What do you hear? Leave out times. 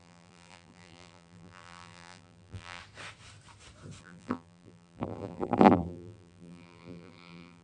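Hands working oil into locs and scalp: faint rubbing and rustling of hair under the fingers.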